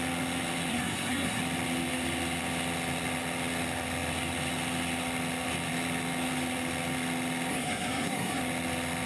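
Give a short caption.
Piper Super Cub's piston engine and propeller running steadily at climb power, heard from outside the cabin with wind noise over the microphone.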